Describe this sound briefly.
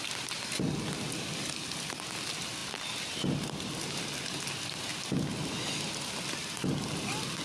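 Rain falling through forest foliage.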